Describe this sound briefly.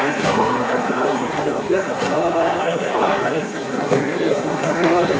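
Overlapping voices of a crowd talking and calling out at once, with no single clear speaker.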